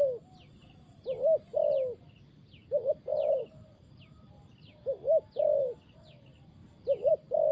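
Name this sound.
dove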